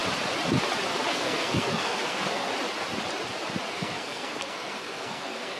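Light drizzle: a steady, even hiss with a few soft taps scattered through it.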